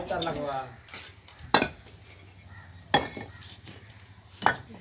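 Fired clay bricks knocking and clinking against each other as they are lifted off a brick pile and tossed aside, three sharp knocks about a second and a half apart.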